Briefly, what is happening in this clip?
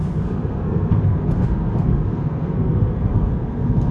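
Steady road and tyre noise inside an electric Tesla's cabin at highway speed: an even low rumble with no engine note.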